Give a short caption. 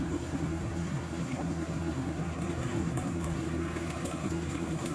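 Fishing boat's engine running steadily at an even speed: a constant hum with one clear higher tone over it, unchanging throughout.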